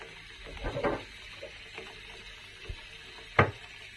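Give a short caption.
Scattered clicks and knocks of kitchen items being handled at a sink, about half a dozen of them and irregularly spaced.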